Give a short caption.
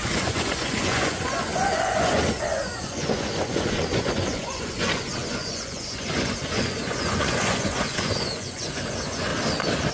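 Chickens clucking, with many short high chirps throughout, over the rustle and soft thuds of compost being scooped by hand from a sack and dropped into planting holes.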